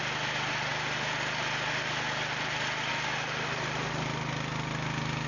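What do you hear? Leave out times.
Case 444 garden tractor's engine just after starting, settling into steady running.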